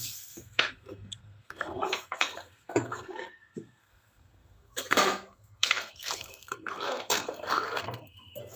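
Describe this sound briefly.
Metal spoon stirring thick curry paste in an earthenware pot, with irregular scrapes and clinks against the pot.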